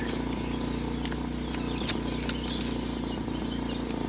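A small portable generator running steadily at light load, before the air conditioner's compressor kicks in. Over it come a few sharp metal clicks from a socket driver on bolts, and birds chirping.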